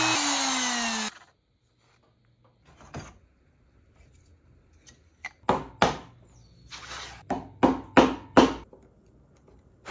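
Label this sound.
router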